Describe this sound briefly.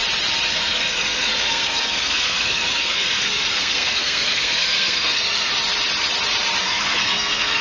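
Sawmill band saw ripping a teak log lengthwise on its carriage: a steady hiss of the blade through the wood with a constant high whine.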